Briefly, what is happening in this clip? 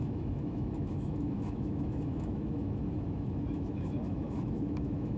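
Cabin noise of an Airbus A319-111 on final approach: the CFM56 engines running at approach thrust and the rush of air past the fuselage make a steady roar with a steady hum, heard from a window seat beside the engine.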